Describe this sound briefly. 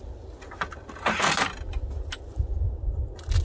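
Folding aluminium camping table being set up by hand.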